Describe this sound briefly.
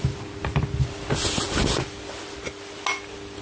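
Metal parts of a cordless impact wrench's hammer and gear assembly being handled and fitted into the housing.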